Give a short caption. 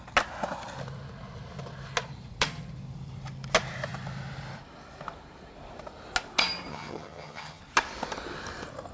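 Skateboard on concrete: wheels rolling, sharp clacks of tail pops and landings, and the trucks scraping along steel rails in several grinds.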